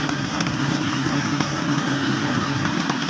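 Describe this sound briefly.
Air spray gun hissing steadily while spraying paint, over the steady drone of an engine running.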